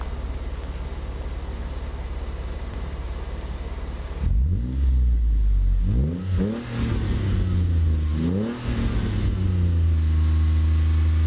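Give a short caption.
Ford Mondeo ST220's 3.0 V6 through a Mongoose full exhaust system, heard at the tailpipes.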